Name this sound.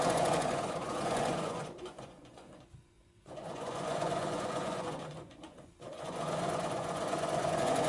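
sewing machine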